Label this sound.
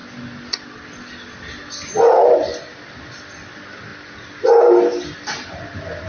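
dog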